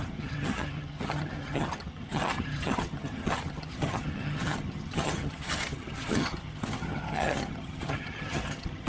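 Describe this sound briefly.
Footsteps of a person walking through dry grass and brush.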